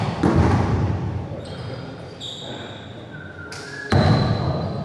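Basketball bouncing on a hardwood gym floor, a few separate echoing bounces with the loudest about four seconds in, and high sneaker squeaks on the floor in between.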